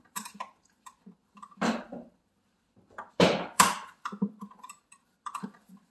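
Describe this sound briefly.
Irregular clicks, knocks and clacks of a window-blind headrail being pried out of its bracket clamp with a butter knife.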